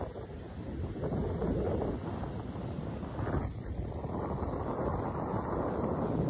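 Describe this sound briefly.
Dogs barking.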